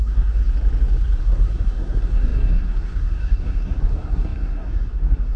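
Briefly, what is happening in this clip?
Low, steady rumble of road traffic on a city street.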